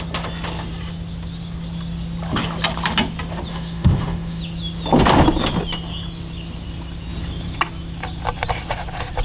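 Knocks and clatter from handling a flathead catfish in an aluminium jon boat as it is taken off a trotline, with one loud thump about halfway through. A steady low hum runs underneath.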